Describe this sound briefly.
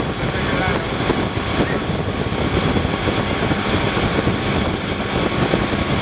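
Motorboat engine running steadily under the rush of its wake and spray, with wind buffeting the microphone.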